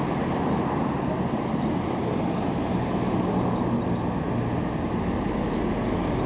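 Steady town road-traffic noise, an even rumble and hiss of vehicles with no single event standing out.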